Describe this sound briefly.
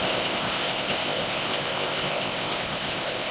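Steady rush of a flowing stream, an even hiss of running water with no separate splashes.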